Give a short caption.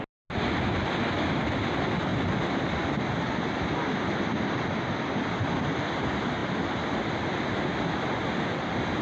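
Muddy floodwater of the Ourika river rushing in a steady, loud torrent, the river swollen by heavy thunderstorm rain.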